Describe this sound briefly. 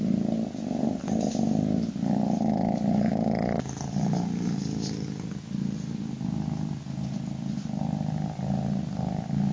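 Tabby kitten purring steadily right by the microphone.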